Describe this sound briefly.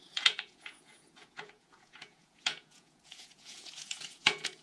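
Steel roller timing chain clicking and rattling against the cam sprockets and cylinder head of a Ford DOHC 4.6 as it is worked onto the sprockets by hand: scattered sharp metallic clicks.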